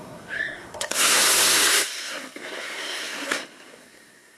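B-size model rocket engine firing on a static test stand: a click at ignition, then about a second of loud rushing hiss as it burns. A fainter hiss follows, ending in a sharp pop about two and a half seconds later, the engine's delay burning through to its ejection charge.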